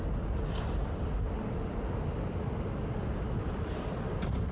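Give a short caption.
Busy street traffic: a steady rumble of passing cars, buses and trucks, with a few short knocks and some brief high squeals.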